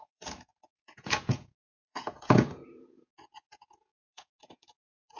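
Small clicks and knocks of hands working at a cracked iPad screen on a tabletop as the broken glass is pried and picked at, with a louder knock about two and a half seconds in.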